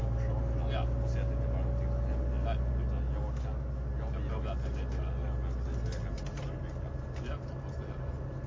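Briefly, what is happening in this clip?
Bus engine and drivetrain under way, heard from inside the passenger cabin.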